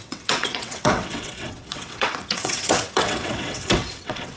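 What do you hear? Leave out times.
A wooden wall stud being wrenched and worked loose from the framing by hand.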